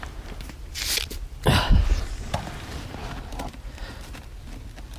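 Plastic water bottle being handled and its cap worked by hand, with a few short crackling rustles about one and one and a half seconds in.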